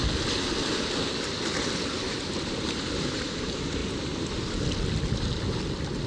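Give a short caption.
Ocean surf surging and foaming around rocks: a steady rushing of broken water.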